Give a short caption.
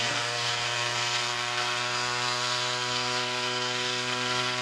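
A homemade coaxial radio-controlled helicopter's 100cc engine running at a steady pitch with its two rotors spinning, as the helicopter lifts into a low hover.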